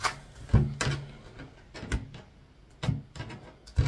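Oracle cards being handled: a deck shuffled and knocked on the tabletop, giving a few sharp, irregularly spaced taps and flicks, the loudest about three-quarters of a second in.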